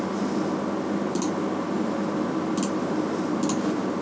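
Three separate clicks of computer keyboard keys being pressed, spread out over a faint steady hum.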